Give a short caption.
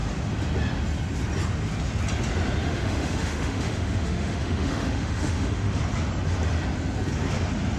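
Freight train cars rolling past at close range: a loud, steady rumble of steel wheels on rail, with a few sharp clicks over the rail joints.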